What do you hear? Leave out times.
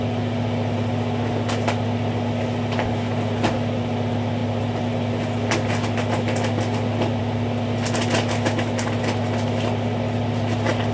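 A steady low electrical hum, with scattered faint short clicks, a few of them in quick clusters.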